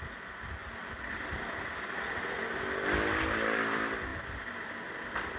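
A passing motor vehicle's engine swells and fades about three to four and a half seconds in, over steady background noise, with a small click near the end.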